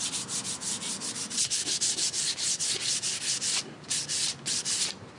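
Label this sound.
hand sanding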